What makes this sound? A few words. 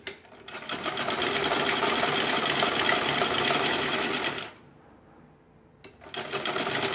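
sewing machine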